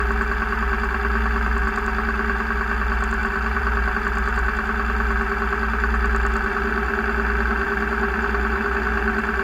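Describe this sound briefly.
Vehicle engine running steadily while driving on a snowy gravel road, with a constant low rumble underneath.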